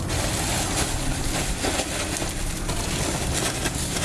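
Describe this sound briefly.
Shredded cypress mulch pouring out of a plastic bag onto bare ground, a dense dry rustling and pattering with the crinkle of the bag.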